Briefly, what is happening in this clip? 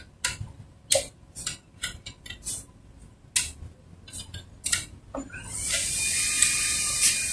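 Metal tools and parts clinking and tapping in quick, irregular clicks during work on a Honda TMX 125 motorcycle's rear drum brake.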